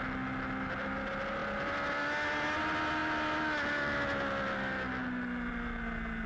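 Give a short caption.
Racing superbike's engine heard from on board the bike, over wind rush.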